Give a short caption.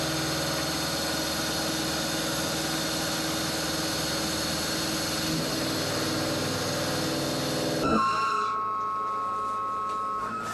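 CNC machine's milling spindle running and its cutter working a steel workpiece: a steady mechanical hum with hiss.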